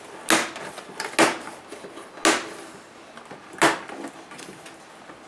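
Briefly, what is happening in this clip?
Irregular sharp clicks and snaps of plastic clips releasing as a plastic pry tool works an HP DV7 laptop's keyboard loose from its case.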